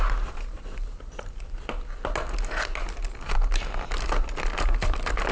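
Clear plastic blister packaging crinkling and clicking under hands trying to pry it open, with a sharp click just after the start. The pack is not giving way by hand.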